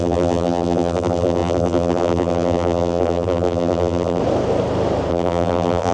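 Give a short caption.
Turbo diesel longtail boat running at speed, its engine noise mixed with wind buffeting the microphone and water rushing past the hull.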